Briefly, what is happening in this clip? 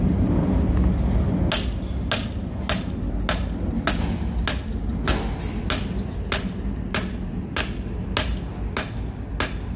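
Hammer striking the top of a metal grounding rod, driving it into the soil.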